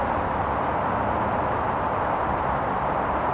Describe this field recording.
At the entrance to the Neskuchny sad. I recorded what was happening around me. Mostly you can hear the sound of passing cars. The evening of January 27, 2020. The sound was recorded on a voice recorder.